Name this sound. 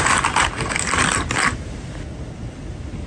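jigsaw puzzle pieces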